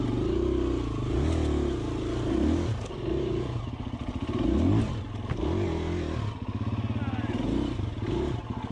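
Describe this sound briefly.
Four-stroke single-cylinder dirt bike engine (KTM 250 EXC-F) running steadily at low revs.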